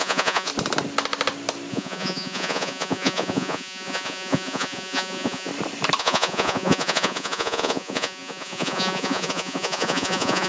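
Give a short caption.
Loose pine slats clattering and knocking against each other and the wooden frame as they are handled and fitted into a table top, in quick rattling runs.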